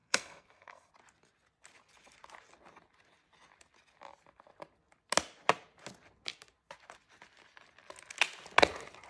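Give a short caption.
Doll packaging being cut and pulled apart: scissors snipping the plastic ties, with crinkling and rustling of plastic and cardboard. Scattered sharp clicks.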